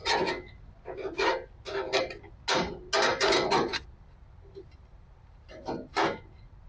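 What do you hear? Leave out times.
Hand tin snips cutting thin sheet steel.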